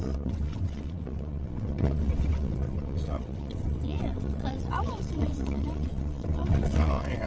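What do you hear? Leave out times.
Steady low rumble of a car's engine and tyres heard from inside the cabin of the moving car, with indistinct voices over it.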